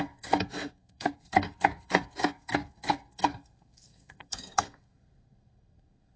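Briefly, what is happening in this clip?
Kitchen knife chopping and slicing vegetables (bell pepper, onion, garlic) on a plastic cutting board.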